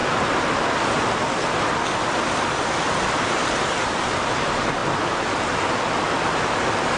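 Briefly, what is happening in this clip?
Heavy rain pouring down in a sudden cloudburst, a loud, steady hiss.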